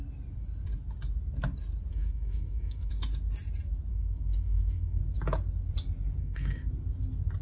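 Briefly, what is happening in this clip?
Small metal tools and parts being handled on a workbench: scattered light clicks and taps.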